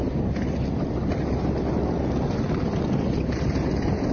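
Steady rush of wind on the microphone over sea water sloshing against a small fishing boat.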